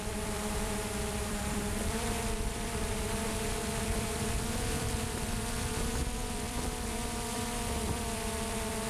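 DJI Mavic drone's propellers humming steadily in flight, heard close up from the camera carried on the drone, a pitched whine that wavers slightly, over a rough rumble and hiss.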